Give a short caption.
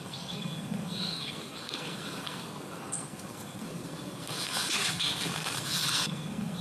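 Japanese white-eyes giving thin, high contact calls: many short chirps scattered throughout.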